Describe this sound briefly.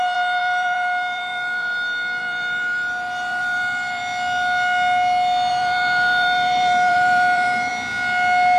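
Federal Signal 2001-SRN rotating outdoor warning siren sounding its Alert signal: one steady single tone from its chopper, holding a constant pitch while the loudness swells and fades as the horn turns.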